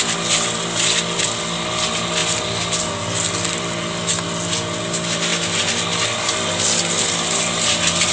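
Powered knapsack sprayer's pump running steadily while spraying herbicide onto weeds, with the hiss of the spray and brief crackles over a constant hum.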